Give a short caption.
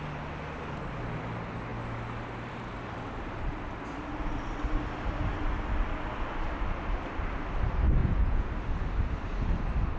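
Road traffic on a busy city street.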